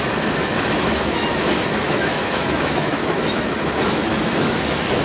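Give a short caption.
Loaded freight train of covered hoppers and tank cars rolling past close by. The steady, loud rumble of the cars carries the clickety-clack of their wheels over the rail joints.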